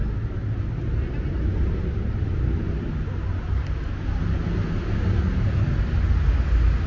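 City street traffic: a steady low rumble of passing cars that grows louder toward the end, with faint voices of passers-by.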